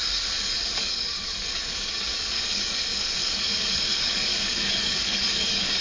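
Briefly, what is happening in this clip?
Motorcycle ride on a dirt track as heard through an action camera.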